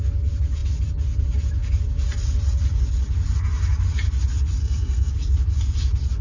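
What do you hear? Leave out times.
Wet/dry sandpaper rubbing by hand over a wet boat hull finish, a faint, steady scratchy swish as heavy oxidation is sanded off, over a steady low hum.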